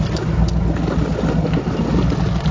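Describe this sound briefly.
Boat motor running with wind on the microphone and scattered clicks.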